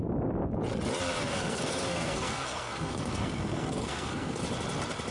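Honda CR250 two-stroke dirt bike engine running and being revved, its pitch rising and falling. It grows louder and harsher about half a second in.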